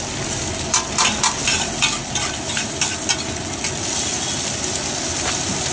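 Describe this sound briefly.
Egg omelette frying in a pool of butter on a large flat griddle (tawa), sizzling steadily while a metal spatula scrapes, chops and taps across the griddle surface. The spatula gives sharp clacks and scrapes now and then.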